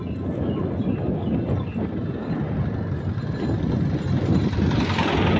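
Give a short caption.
Rough wind buffeting on the microphone mixed with road and engine noise from a moving vehicle carrying the camera.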